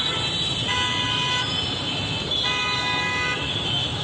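Vehicle horns honking in heavy street traffic: a steady blast fading out near the start, another short one about a second in, and a third around three seconds in, over a constant low traffic rumble.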